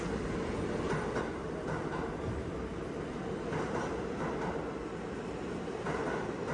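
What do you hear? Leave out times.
Subway train pulling out along the platform.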